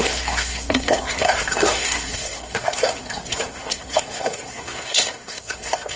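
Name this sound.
water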